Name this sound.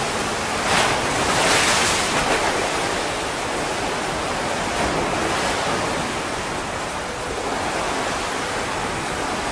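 pool water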